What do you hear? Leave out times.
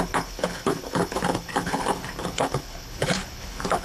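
A Dalmatian chewing a plastic drink bottle: rapid, irregular crackling and crunching of the thin plastic.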